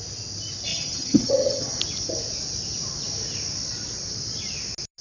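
Insects chirring steadily in a high, even band, with a few faint short knocks about half a second in. The sound cuts out completely for an instant near the end.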